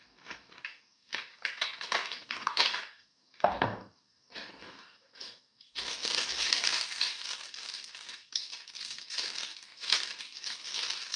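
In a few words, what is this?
plastic wrapper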